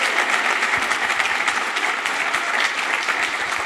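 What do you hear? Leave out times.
Audience applauding.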